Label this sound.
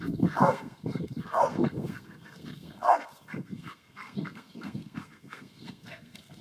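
dog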